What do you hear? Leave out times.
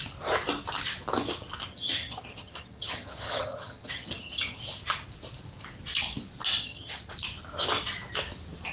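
Close-miked eating sounds of a person chewing rice and mustard fish curry taken by hand.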